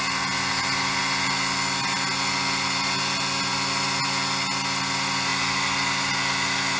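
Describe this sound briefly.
Ultralight aircraft engine and propeller droning at a steady cruise setting, with a constant rush of wind noise over it.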